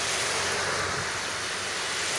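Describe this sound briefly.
Road traffic: several vehicles pass one after another, each a rising and fading rush, over a steady bed of wind noise on the microphone.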